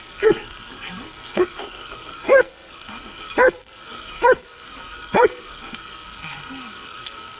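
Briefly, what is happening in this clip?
German Shepherd dog barking in single sharp barks: a few scattered early on.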